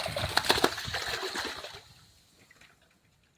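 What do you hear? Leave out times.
Water splashing and sloshing in two bursts.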